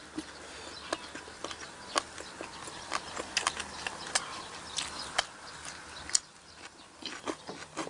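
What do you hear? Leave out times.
People chewing braised pigs' feet (jokbal), with many sharp, irregular clicks and smacks from mouths and chopsticks on the dishes.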